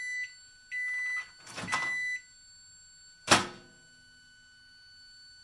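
Jenn-Air microwave's control panel beeping three times, each beep about half a second long, with a few light clicks around the third. About three and a half seconds in comes one loud, sharp clack with a short ringing tail.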